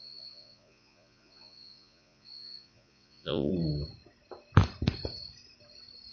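Insects chirping in a steady, evenly pulsed rhythm, with two sharp clicks in quick succession about five seconds in.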